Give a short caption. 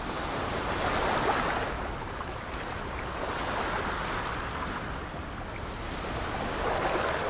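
Small waves washing up a sandy beach.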